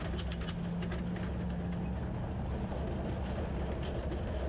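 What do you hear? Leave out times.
Towing noise picked up at the trailer hitch: a steady road and drivetrain drone with frequent clanks and clicks throughout from the hitch and the empty trailer behind it. An anti-rattle clamp holds the ball-mount shank tight in the receiver, and the rattle that remains is put down by the owner to the trailer being empty.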